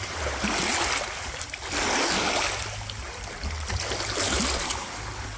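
Wind buffeting the microphone in uneven gusts over a steady rush of water noise that swells and eases.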